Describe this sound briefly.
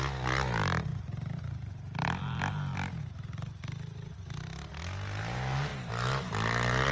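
Honda CRF 100F pit bike's small single-cylinder four-stroke engine revving up and down again and again as the rear wheel spins in snow.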